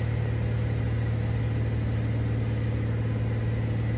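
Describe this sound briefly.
Cessna 182 Skylane's piston engine and propeller running at a steady cruise, heard from inside the cabin as an unchanging deep drone with a fainter higher hum over a rush of noise.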